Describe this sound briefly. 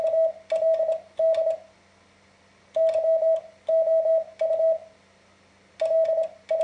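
Morse code sent by hand on a straight key: a single mid-pitched sidetone beeping in short dits and longer dahs, grouped into letters and words, with a sharp click at the key strokes.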